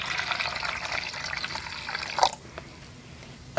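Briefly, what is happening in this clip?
Automotive paint reducer poured into a plastic paint mixing cup of red base coat, bringing it up to the mark for a one-to-one mix.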